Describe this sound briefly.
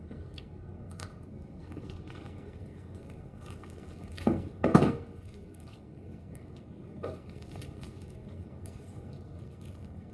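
Eating by hand at a table: fried chicken being handled and pulled apart with the fingers, with small crinkles and light clicks against a plate.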